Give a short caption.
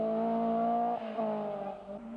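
Rally car engines revving hard on a stage, the pitch climbing and dropping over and over as the drivers change gear and lift for corners.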